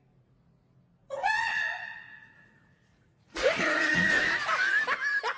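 A man laughing hysterically: a long, high wailing cry about a second in that fades away, then loud screaming laughter broken into rapid yelps from a little past halfway.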